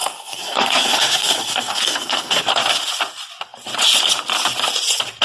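Paper rustling and crinkling as a folded multi-panel paper leaflet is unfolded and flattened by hand, in uneven spurts with brief pauses.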